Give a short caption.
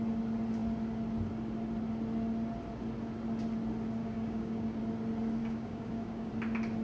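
Steady hum of a kitchen appliance motor, a low even drone.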